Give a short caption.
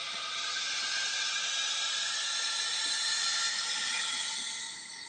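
Steady hiss of compressed air escaping from the truck.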